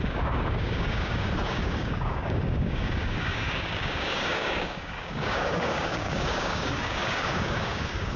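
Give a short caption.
Wind buffeting the microphone and ski edges scraping over hard-packed snow on a fast descent.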